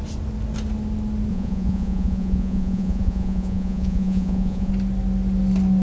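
Interior of an AVE Class 103 (Siemens Velaro E) high-speed train running at speed: a steady low rumble with a strong low hum that slowly slides down in pitch and grows louder, plus a few faint clicks.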